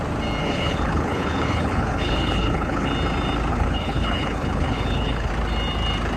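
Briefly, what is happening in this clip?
Lonking forklift's engine running as it manoeuvres.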